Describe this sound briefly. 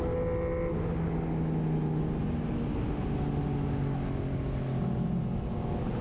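Motorcycle engines running at a steady speed over rushing wind and road noise, their notes holding level and shifting now and then.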